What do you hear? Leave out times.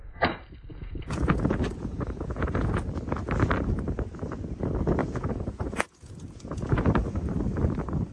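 Repeated blows of a large hammer on a rock nodule as it is struck to crack it open; sharp knocks come at irregular intervals throughout.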